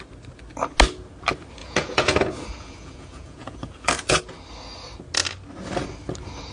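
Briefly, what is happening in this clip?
The plastic casing of an ITEK power bank being prised and squeezed open, with a series of sharp clicks and snaps as it gives way and fainter scraping between them.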